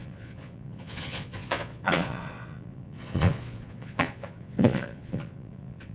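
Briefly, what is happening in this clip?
A wooden dough bowl and cookware being moved about on a kitchen counter.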